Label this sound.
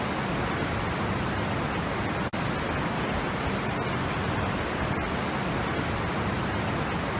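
songbird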